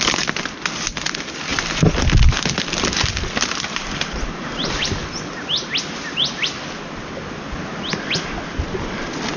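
Undergrowth rustling and twigs cracking as someone forces a way through ferns and branches, with two heavy steps about one and a half seconds in. From about four and a half seconds in, a bird gives a run of short, quick rising chirps.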